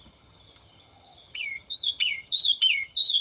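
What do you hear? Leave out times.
A yellow-cheeked tit singing.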